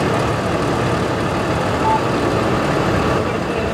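Truck engines idling steadily, a continuous low rumble.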